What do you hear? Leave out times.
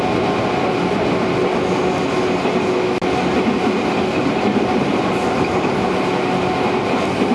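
Running noise inside a JR 211 series electric train.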